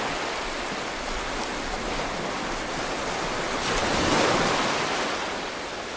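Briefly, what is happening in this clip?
Ocean waves washing in.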